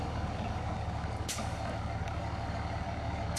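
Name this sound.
air suspension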